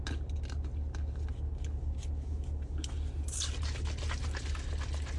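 Handling noise on a phone microphone: scattered small clicks and scraping, with a brief louder rustle about three and a half seconds in, over a steady low hum.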